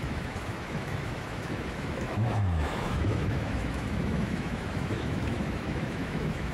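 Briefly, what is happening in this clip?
Steady rain, an even hiss of drops on a surface, as a cozy cabin ambience bed. A few brief low sounds stand out above it.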